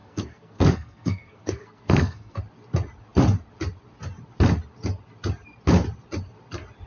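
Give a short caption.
A stick beating a round, dark pan.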